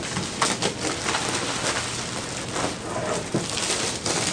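Plastic shrink wrap being torn off a cardboard box and crumpled by hand, crinkling and crackling in irregular bursts.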